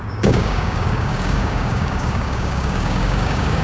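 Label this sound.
car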